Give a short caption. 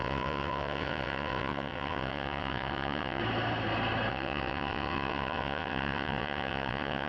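Diesel engines of a JCB backhoe loader and a John Deere 5036 D tractor running steadily at close range, a constant low hum under a dense mechanical noise.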